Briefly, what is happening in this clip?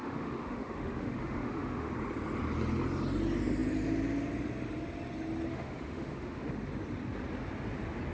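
City street traffic.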